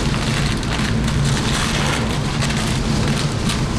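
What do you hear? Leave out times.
Steady, noisy background of a busy food stall: a continuous low hum under a rain-like hiss, with scattered light crackles and clicks.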